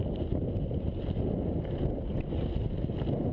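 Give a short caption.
Steady rumble of a mountain bike riding fast down a loose gravel track, tyres on stones and wind buffeting the chest-mounted action camera, with light clicks and rattles from the bike.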